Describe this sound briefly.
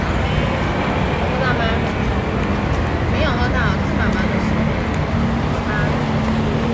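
City street traffic noise: a steady rumble of passing and idling motor vehicles. Faint voices come through now and then.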